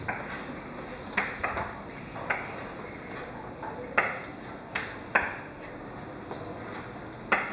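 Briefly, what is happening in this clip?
Two pieces of chalk writing numbers on a chalkboard.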